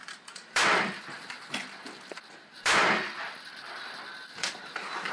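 Two loud gunshots about two seconds apart, the second the louder, each followed by a short ringing tail.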